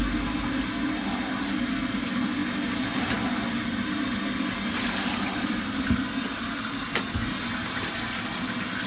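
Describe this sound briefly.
Water running steadily into a kitchen sink from the tap, with scattered clicks and knocks from the drain-snake cable and drum being handled.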